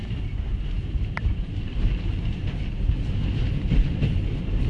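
Wooden tram car running along its rails: a steady low rumble with rattling and a sharp wheel click about one and a half seconds in.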